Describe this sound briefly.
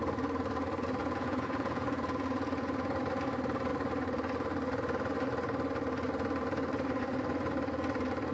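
Hydraulic press running with a steady, loud pump hum as the ram pushes a perforated plate down into a steel cylinder. Later a crackling, hissing noise joins as the contents are squeezed and liquid is forced out around the ram.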